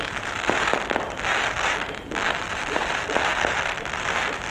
Lander Close, Old Hall - New Year's Fireworks
Fireworks on New Year's eve, and day, 2009 and 2010.